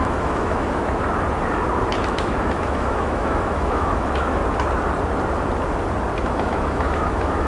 Vastse-Kuuste, Põlva County, Estonia - Wind in forest
Wind in trees, woodpecker.